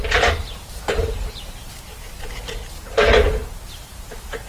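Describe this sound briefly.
Wooden blocks being handled and set down under the feet of a sawmill track, making a handful of sharp wooden knocks spread out with pauses between. A bird calls in repeated series in the background.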